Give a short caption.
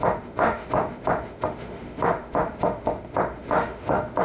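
Chef's knife mincing garlic on a bamboo cutting board.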